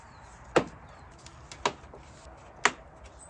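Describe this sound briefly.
Plastic clips of a Ford Fiesta ST150's lower bumper grille snapping into place as the grille is pushed home by hand.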